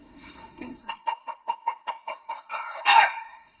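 A chicken clucking in a quick, even run of about six clucks a second, ending in one louder, drawn-out call near the end.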